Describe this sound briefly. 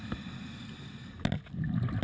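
Scuba breathing heard underwater through the diver's regulator.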